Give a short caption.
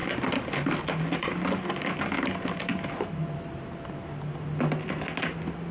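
Cardboard box crackling and crinkling as a cat shifts about inside it.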